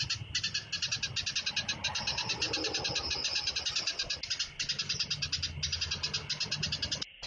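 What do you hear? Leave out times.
A songbird's rapid, high-pitched chattering trill, repeated in long runs with brief breaks, over a steady high tone.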